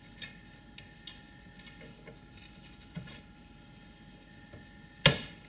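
Light clicks and taps of a Power Mac G4 CPU daughter card being handled over the motherboard, with one sharp, much louder knock about five seconds in as the card is set down and pressed into place.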